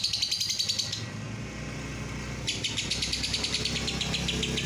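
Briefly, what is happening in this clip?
Fischer's lovebird singing its long 'ngekek' chatter.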